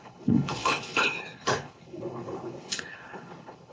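Solid brass candle sconces knocking and clinking as they are handled and set down: a quick run of knocks over the first two seconds, one of them with a brief metallic ring, then a faint tap near the end.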